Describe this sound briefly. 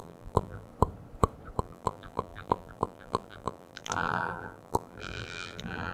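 Close-miked ASMR mouth sounds.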